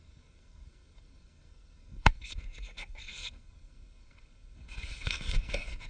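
Rubbing and scraping right against the camera microphone, with one sharp knock about two seconds in and a louder stretch of irregular rustling near the end.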